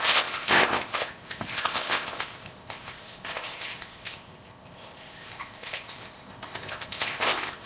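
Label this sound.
plastic bag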